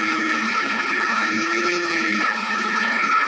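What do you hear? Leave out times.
Jeep Wrangler engine running at low revs while crawling up a rocky trail, its pitch slowly rising and falling with the throttle, over a steady high whine.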